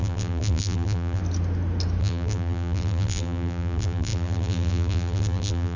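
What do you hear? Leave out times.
Scattered clicks and clatter of small plastic mouse parts and a metal pick being handled as a Logitech G604 gaming mouse is taken apart.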